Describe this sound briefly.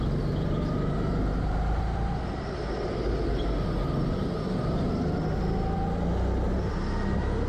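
Go-kart running at speed, its pitch rising and falling again and again as it speeds up on the straights and slows for the corners.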